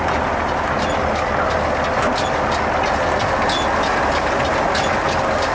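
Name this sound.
round baler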